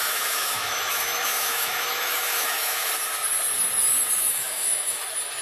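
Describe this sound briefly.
4½-inch DeWalt angle grinder with a flap disc grinding the edge of a steel lawnmower blade.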